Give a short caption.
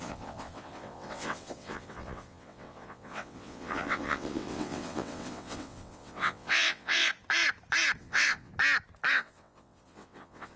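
Chickens calling and rustling in straw bedding, with scattered short clicks and calls.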